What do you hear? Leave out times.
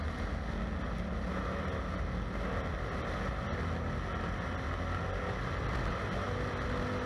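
Stock car engine running flat out at race pace, heard loud from inside the car, its pitch shifting a little up and down.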